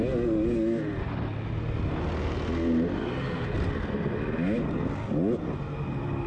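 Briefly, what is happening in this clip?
Off-road racing motorcycle engine running hard, its pitch rising and falling over and over as the throttle is opened and closed.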